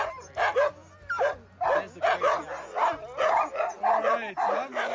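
Several harnessed sled dogs barking and yipping rapidly over one another, with high whines between barks. This is the excited clamour of sled dogs eager to run.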